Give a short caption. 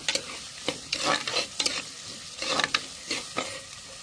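A steel ladle scraping and stirring chopped onions, curry leaves and chillies as they fry in oil in a clay pot, over a steady sizzle.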